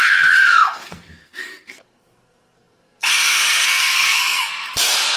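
A person screams once, high and loud, for about a second at the start. After a short quiet, a loud steady hiss starts and runs for about two and a half seconds, broken by a sharp knock near the end.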